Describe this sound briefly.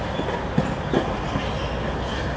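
Tennis ball struck by racquets during a rally on an outdoor hard court.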